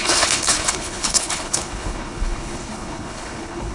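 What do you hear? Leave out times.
Foil trading-card pack wrappers crinkling and tearing.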